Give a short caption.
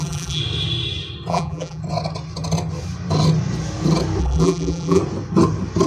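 Tailoring scissors cutting through folded blouse fabric in repeated, irregular snips, with the blades clicking and the cloth rasping. A steady low hum runs underneath.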